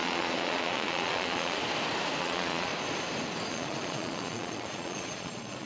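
Container freight train's wagons rolling past close by, a loud steady rumble of wheels on rails, with a thin high squeal joining about one and a half seconds in.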